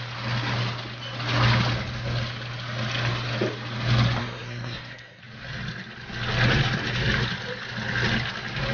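Water pouring and splashing in live-shrimp holding tanks, swelling and easing as a hand net scoops through, over a steady low hum.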